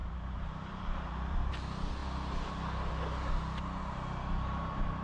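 Steady low engine drone with a hiss of pressurised water from a pressure-washing setup that starts suddenly about one and a half seconds in and holds steady.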